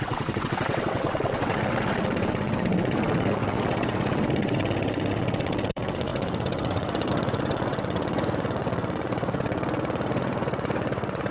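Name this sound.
mud motor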